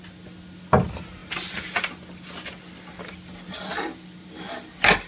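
A knock on the wooden workbench about half a second in, then a short hiss from an aerosol spray can, some rustling, and a sharp knock, the loudest sound, near the end. A faint steady hum lies underneath.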